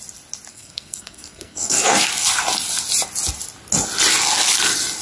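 Wet, doughy homemade kinetic sand (sand mixed with soapy water) squelching as a hand kneads and squeezes it in a metal bowl, starting about one and a half seconds in and coming in two stretches.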